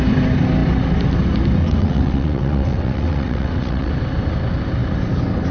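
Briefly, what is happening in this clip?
A steady low engine drone, an idling engine running on without change in speed.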